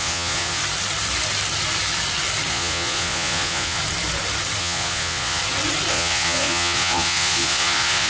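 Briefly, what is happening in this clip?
Chopped onions and tomatoes sizzling in a frying pan while a wooden spatula stirs them.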